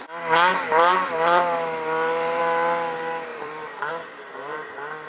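Snowmobile engine revving under throttle as the sled churns through deep powder, its pitch sweeping up and down, holding steady for a while, then dipping and climbing again near the end.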